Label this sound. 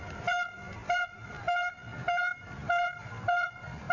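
horn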